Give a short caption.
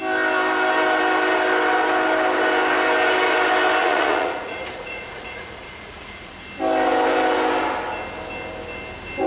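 Nathan K5HL five-chime air horn on a BNSF ES44DC diesel locomotive blowing a long blast, a short one and another long one.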